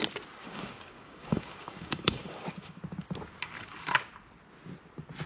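Footsteps crunching through snow among fallen spruce branches: a handful of irregular crunches and sharp twig clicks.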